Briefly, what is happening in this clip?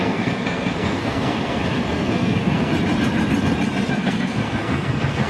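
A Mercitalia Rail E652 electric locomotive passes, hauling a container freight train.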